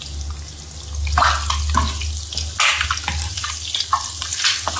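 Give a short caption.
Eggs frying quietly in oil in a nonstick pan, with a wooden spatula scraping and tapping against the pan as they are broken up and scrambled. A low steady hum runs underneath.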